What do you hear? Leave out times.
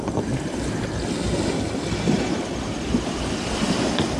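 Steady rush of sea waves and wind, with three sharp knocks.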